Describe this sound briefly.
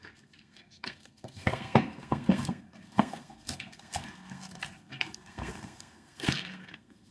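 Handling sounds as a book is taken out of a homemade wooden book press: the wooden press boards knocking and clicking.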